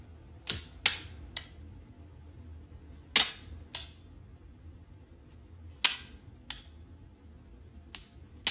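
Sharp plastic clicks and snaps, about nine of them and mostly in pairs roughly half a second apart, from the clear plastic packaging trays of iPod touch units being handled; they stop shortly before the end.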